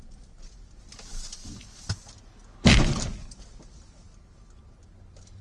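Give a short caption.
Steady road rumble inside a moving car.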